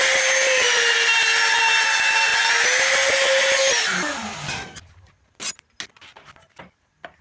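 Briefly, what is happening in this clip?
A handheld trim router runs at high speed, cutting a groove into the particleboard sled base. Its whine dips in pitch and recovers as the bit is loaded.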